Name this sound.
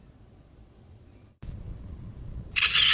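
camera shutter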